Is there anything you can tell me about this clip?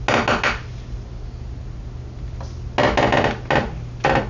Sound effects > Objects / House appliances
squeaking of rotating desk chair
An old rotating office chair that squeaks when turned while sitting on it. Recorded with Zoom H2.
chair, creak, office, rotating, squeak